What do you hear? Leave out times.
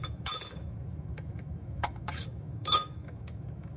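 A ratchet and socket clicking and clinking in irregular short runs, each click ringing briefly like small metal parts, as bolts are worked loose on the camshafts of an Ecotec four-cylinder head.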